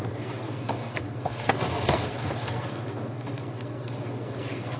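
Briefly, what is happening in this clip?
Steady low hum through the lectern's sound system.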